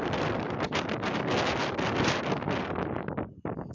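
Wind buffeting the microphone in strong, uneven gusts, dropping away briefly just before the end.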